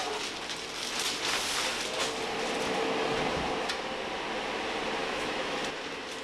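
A steady mechanical whir with a constant hum, with a few short clatters and rustles of junk and plastic bags being handled.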